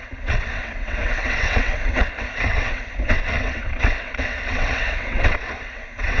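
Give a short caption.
Dog sled running over a packed snow trail: a steady scraping hiss of the runners on snow with a constant low rumble, broken by frequent bumps and jolts as the sled rides the uneven trail.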